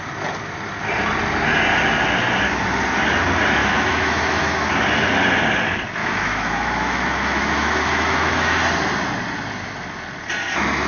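Massey Ferguson 385 tractor's diesel engine and the loaded truck's engine working hard together, the tractor's front blade pushing the truck through deep mud. The engines rev up about a second in, dip briefly in the middle, and ease off near the end before picking up again.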